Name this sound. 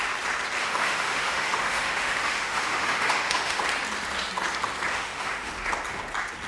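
audience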